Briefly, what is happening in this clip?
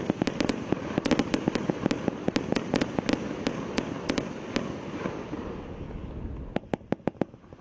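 Primed Pyrotechnics 'Raise the Stakes' 232-shot compound firework cake (25 mm and 30 mm tubes) firing: fast runs of sharp shots, one after another, broken by two short lulls.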